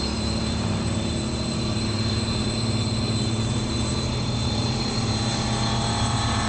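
Low, steady rumbling drone of an eerie horror-film score, with faint high sustained tones above it; more mid-range tones join near the end.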